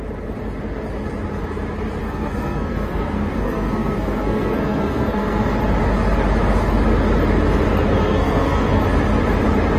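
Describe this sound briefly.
EMD GL22 diesel-electric locomotive running with a steady low rumble.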